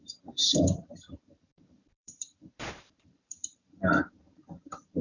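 Computer mouse clicking, a handful of short sharp clicks at irregular intervals.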